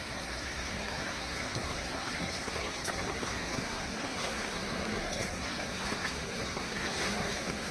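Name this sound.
rain and river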